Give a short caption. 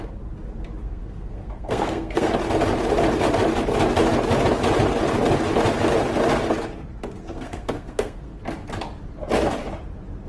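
Electric domestic sewing machine stitching a short zigzag bar tack. A few faint clicks come first.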